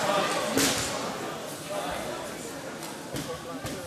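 Unclear chatter of several voices in a large, echoing hall, with a few sharp knocks, the loudest about a second in, and the sound slowly fading.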